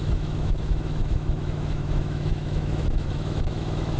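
Ducati 1299 Panigale's L-twin engine running steadily at cruising speed, heard through a helmet-mounted camera's microphone with wind rumble.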